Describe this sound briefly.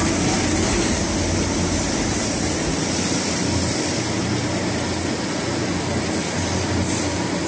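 Steady din of a machine shop of running Tsugami Swiss-type CNC lathes, a dense mechanical noise with a low hum underneath.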